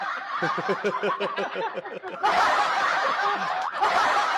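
People laughing: a quick run of short ha-ha pulses, then louder, denser laughter from about two and a half seconds in.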